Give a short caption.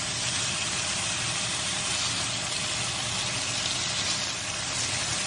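Thin slices of beef sizzling steadily in a hot frying pan, with a low rumble underneath.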